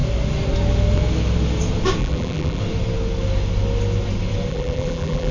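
Iveco EuroRider bus with Tector diesel engine and ZF 4HP Ecomat automatic gearbox, heard from inside the cabin while under way. A steady low rumble runs under a drivetrain whine that climbs slowly in pitch as the bus picks up speed. A short click comes about two seconds in.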